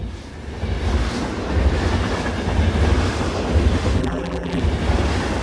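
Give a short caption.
Loud, steady rumbling noise with a heavy low rumble.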